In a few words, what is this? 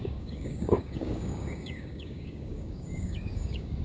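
bird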